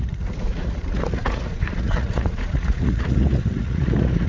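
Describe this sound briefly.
Mountain bike riding down a dry dirt trail: steady low wind buffeting on the camera's microphone, with the tyres rumbling over dirt and rocks and frequent short rattles and clicks from the bike.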